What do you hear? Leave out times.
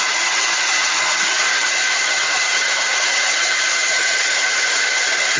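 Hair dryer running steadily: an even, loud rush of blown air with a thin high whine, drying a freshly bathed dog.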